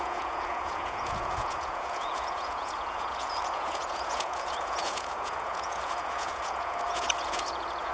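European stonechat calling: a scatter of hard, sharp clicking 'tchak' notes and a few short thin whistles, over a steady background rush.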